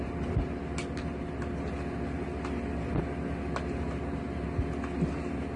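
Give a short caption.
A small cardboard toy car box being handled and opened.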